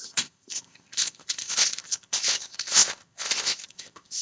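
Foil trading-card pack wrapper being torn open and crumpled by hand: a run of short, crisp crinkling rustles.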